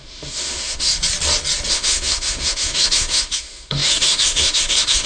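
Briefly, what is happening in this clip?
240-grit sandpaper rubbed by hand along the steel spine of a knife clamped in a vise, in quick even back-and-forth strokes.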